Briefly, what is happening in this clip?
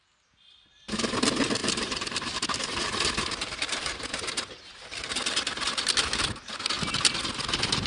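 A small hand saw cutting a rusty steel number-plate bracket.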